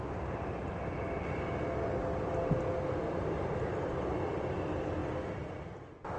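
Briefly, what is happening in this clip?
Steady outdoor rumble with a faint engine-like drone.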